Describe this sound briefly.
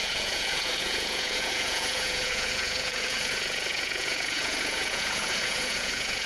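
Coast Guard rescue helicopter hovering close by, a steady rotor and engine drone mixed with wind and sea noise.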